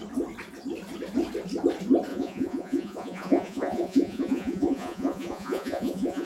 Sound effects > Natural elements and explosions
WATRBubl-Samsung Galaxy Smartphone, CU Bathtub Bubbles Nicholas Judy TDC
Bubbling in a bathtub.
bathtub, bubbles, Phone-recording, water